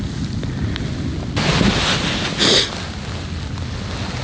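Wind rumbling on the microphone, with two short rustles about one and a half and two and a half seconds in.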